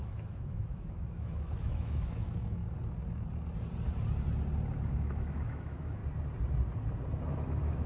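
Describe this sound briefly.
Tunnel car wash machinery heard from inside the car.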